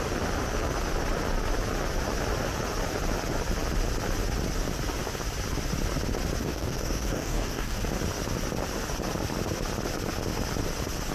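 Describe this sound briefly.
A steady, high-pitched chorus of insects over an even hiss, with many soft, irregular taps underneath.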